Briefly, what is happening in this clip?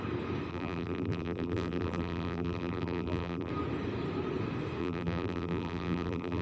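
Passenger train coaches rolling over the track, a steady rumble of wheels and running gear heard from the open doorway of the moving train.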